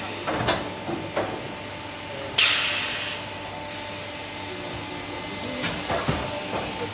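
Automatic foundry moulding line running: a steady machine hum, with metal clicks and knocks from its moving parts around half a second in and again near the end. About two and a half seconds in comes a sudden sharp hiss of compressed air venting, which fades over about a second.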